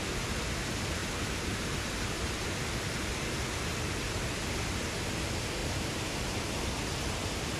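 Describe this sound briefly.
Rushing water at a river's spring source: a loud, steady, unbroken rush.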